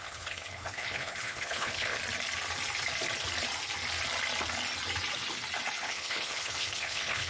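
Whole spices, bay leaf and dried red chillies, sizzling steadily in hot oil in an aluminium kadhai, with small crackles through the hiss.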